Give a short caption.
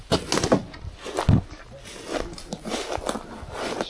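Footsteps crunching and crackling through dry brush, leaves and twigs, uneven in pace.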